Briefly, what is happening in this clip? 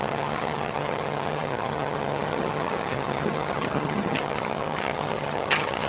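A museum train hauled by Finnish Dv15/Dv16 diesel-hydraulic locomotives running along the track and moving away.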